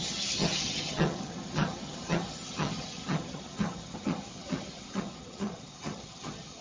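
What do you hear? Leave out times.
Steam locomotive pulling away.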